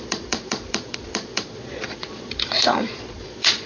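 Fingernails tapping rapidly on a wooden tabletop, a quick run of about nine clicks at some five a second, then one sharper click near the end.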